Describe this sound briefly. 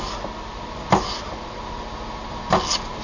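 Knife cutting food on a plate.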